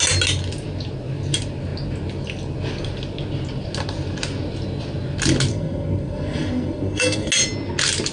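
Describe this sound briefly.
Close-up eating sounds of someone eating rice and dried milkfish with bare hands: scattered small clicks and smacks of chewing and of fingers working the food in a ceramic bowl.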